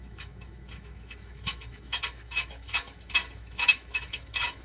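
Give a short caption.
Ratcheting wrench clicking in quick runs as it turns an M8x1.25 thread chaser in and out of a stud hole on an exhaust oxygen-sensor flange, cleaning the rusted threads.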